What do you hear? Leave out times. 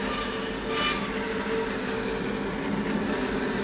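Bandsaw running.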